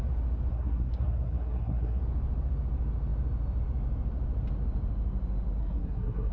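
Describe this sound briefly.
Shacman X3000 heavy truck heard from inside the cab while driving: a steady low engine drone with road noise.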